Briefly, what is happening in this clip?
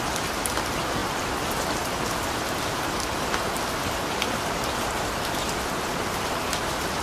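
Steady rain: an even hiss sprinkled with many small ticks of single drops landing close by.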